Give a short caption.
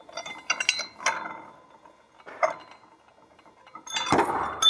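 Metal clinks and knocks from a spring-compressor tool being worked and handled on a snowmobile secondary clutch, about half a dozen separate strikes.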